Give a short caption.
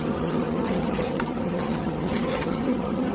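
Honeybees from an open hive buzzing steadily, a faint even hum. A few light wooden taps come as small slats are laid across the frame tops.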